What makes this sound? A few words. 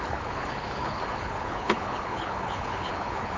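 ambience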